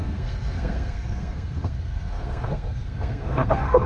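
Steady low wind rumble on the microphone with road noise from an electric motorcycle riding in traffic; the motor itself is not heard over it. A few short gliding pitched sounds come in near the end.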